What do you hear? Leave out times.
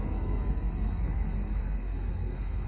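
Crickets chirping in a steady high-pitched chorus over a low, steady rumble.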